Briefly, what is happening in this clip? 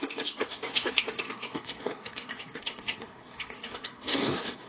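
Someone eating close to the microphone: chewing and lip smacks heard as many small clicks.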